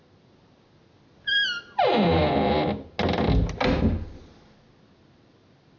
Soundscapes > Indoors
Creaking wooden door v04
Creaking wooden room door closes